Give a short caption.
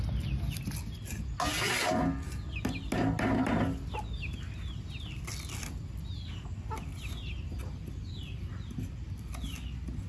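Chickens clucking.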